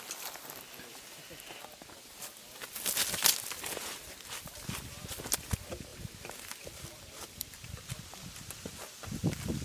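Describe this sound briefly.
Handling noise around a mortar crew in dry grass: rustling of gear and boots.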